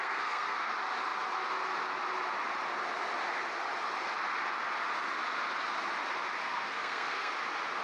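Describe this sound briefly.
Steady, even roar of jet engines and motorway traffic blending into one continuous wash of noise, with no passing peaks or changes.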